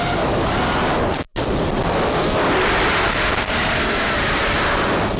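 FPV racing quadcopter's brushless motors and propellers, driven by Littlebee 20A ESCs, picked up loud and distorted by the onboard camera: a whine that glides up and down with throttle over heavy rushing noise, with a brief dropout about a second in.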